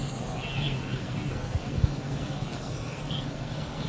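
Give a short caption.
Small birds chirping on and off over a low steady hum.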